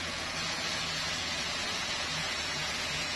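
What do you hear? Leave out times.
Log band saw running steadily as its blade cuts lengthwise through a rain tree (trembesi) log, a constant mechanical drone with a steady hum.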